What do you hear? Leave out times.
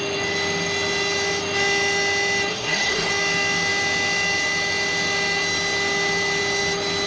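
High-speed spindle of a CNC router running steadily while its engraving bit cuts into a brass cylinder turned on a rotary axis. It gives a steady whine made of several held pitches over the grinding of the cut.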